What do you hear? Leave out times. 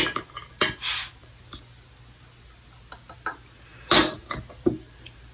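Metal spoon clicking and scraping against a rubber West Paw Tux treat toy while food is packed into it: scattered light taps.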